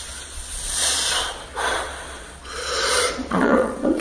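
A powerlifter taking about four sharp, hissing breaths, about a second apart, while bracing over the barbell before a heavy sumo deadlift pull.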